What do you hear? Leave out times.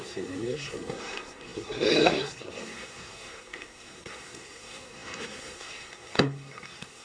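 Hands kneading a sticky herb-filled dough in a plastic bowl: soft squishing and rubbing with scattered small knocks of the bowl.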